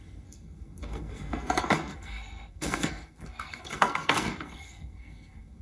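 Toys clattering and rustling in a fabric toy basket as a baby rummages through it, in a few clusters of quick clicks and knocks between about one and four and a half seconds in.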